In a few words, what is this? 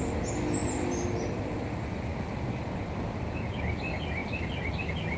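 bird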